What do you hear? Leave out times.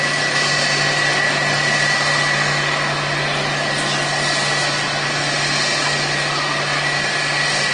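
Boeing 777-300ER's GE90 jet engines running at low power as the airliner taxis: a steady whine with a thin high tone.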